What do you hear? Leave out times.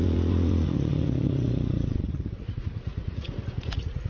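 Hawk 250 dual-sport motorcycle's single-cylinder engine running under throttle.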